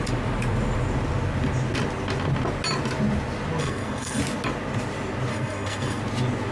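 Scattered clicks and knocks of hand food preparation: a spoon working an avocado half and the flesh and spoon knocking against a blender jar and cutting board, over a steady low hum of background noise. The sharpest knock comes about two and a half seconds in.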